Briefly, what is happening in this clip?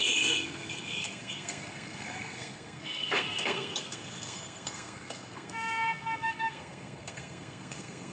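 Street traffic with vehicle horns honking over a steady low traffic hum.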